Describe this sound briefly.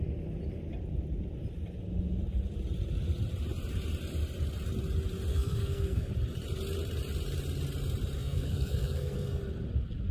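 Low rumble of a vehicle driving slowly over a rough dirt trail, heard from inside the cab.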